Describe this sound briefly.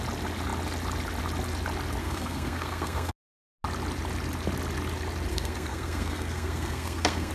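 Chicken caldereta simmering in a pot: soft, steady bubbling of a thick tomato-based stew over a constant low hum.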